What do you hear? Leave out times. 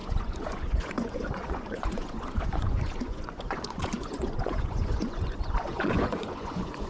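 Rushing river water around a kayak, loud and steady.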